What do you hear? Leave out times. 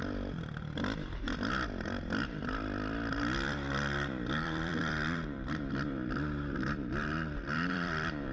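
Race ATV's engine revving up and down over and over as the rider works the throttle through a wooded dirt trail. Frequent knocks and rattles come from the quad bouncing over rough ground, close to an on-board camera.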